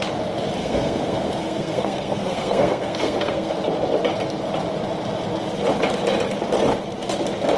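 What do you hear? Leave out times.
Shrimp and noodles sizzling on a Tefal Maxi Plancha electric griddle, with a wooden spatula and tongs scraping and clicking on the griddle plate as the food is turned.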